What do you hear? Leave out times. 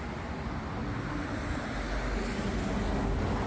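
Steady low outdoor rumble with no clear single source: wind on the microphone mixed with a traffic-like drone.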